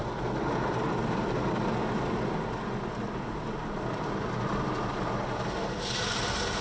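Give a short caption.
Automatic car wash's rotating cloth brushes slapping and scrubbing across a car's windshield, with water spraying, heard from inside the car.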